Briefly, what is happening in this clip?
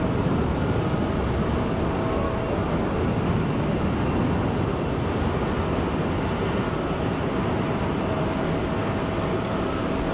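Jet airliner engine noise, a steady rush with a faint engine whine.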